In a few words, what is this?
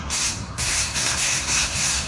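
spray can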